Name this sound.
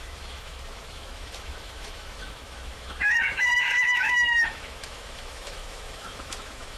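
rooster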